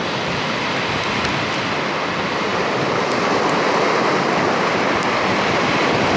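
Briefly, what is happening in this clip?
Sea surf washing on the beach, with wind buffeting the microphone.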